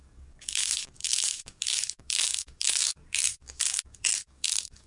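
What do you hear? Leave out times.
Foam-bead slime and soft clay being stretched, squeezed and pressed by hand, crackling and popping.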